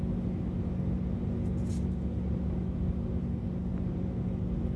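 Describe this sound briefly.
Airbus A319 jet engines heard inside the cabin in flight: a steady, loud drone made of a low rumble and a constant hum.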